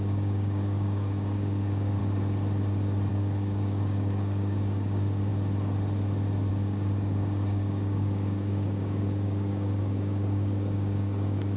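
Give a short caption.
A steady low hum with a few fainter overtones, unchanging throughout.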